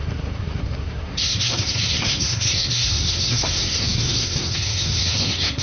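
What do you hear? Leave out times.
Motorcycle engine idling steadily.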